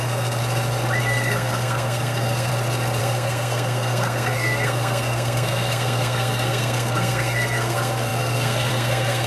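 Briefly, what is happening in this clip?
CNC-controlled ShopTask lathe-mill combo running at low spindle speed with a steady low hum while threading an aluminium part.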